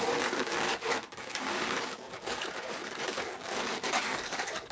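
Latex modelling balloons rubbing and crinkling against each other and against the hands as the balloon swan's wings are pulled back and squeezed into shape.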